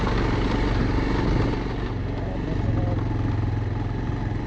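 Motorcycle engine running steadily at moderate revs while riding slowly up a rough stony track, with some rattle over the stones.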